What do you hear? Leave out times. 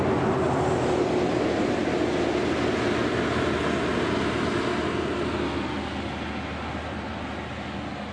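A road vehicle passing close by.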